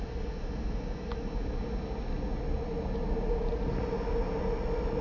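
A steady low rumble with a hum, growing a little louder, and a few faint clicks near the end.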